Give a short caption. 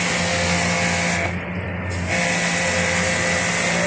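Pressure washer running and spraying water onto a rooftop package AC unit during a maintenance wash, a steady motor hum under the hiss of the spray.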